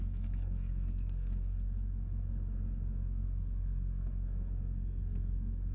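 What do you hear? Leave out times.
Truck's diesel engine idling steadily, heard inside the cab, with a few sharp clinks and knocks of a pot and its glass lid being handled.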